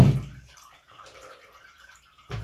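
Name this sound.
water tap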